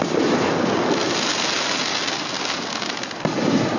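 Aerial fireworks shells bursting: two sharp bangs, one just after the start and one about three and a half seconds in, with a steady wash of noise between them.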